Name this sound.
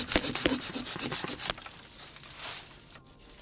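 pruning saw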